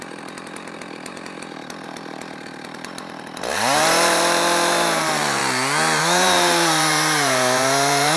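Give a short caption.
Stihl chainsaw idling.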